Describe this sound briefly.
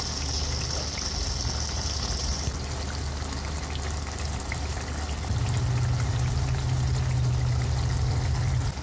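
Qeema karahi, minced meat in oil in an iron wok, bubbling and sizzling steadily over a low hum.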